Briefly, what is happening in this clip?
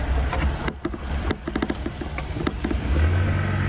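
Riding on an Arora scooter: a steady low wind rumble over the microphone with the scooter's engine and road noise.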